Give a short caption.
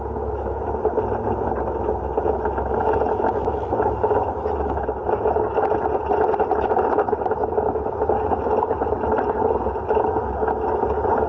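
Side-by-side UTV's engine running as it pulls away from a stop and rolls along a rough dirt trail at about 10 mph.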